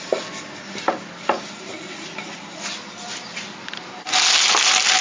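Wooden rolling pin working brioche dough, with a few light knocks in the first second and a half. About four seconds in, a loud crinkling of plastic wrap starts suddenly.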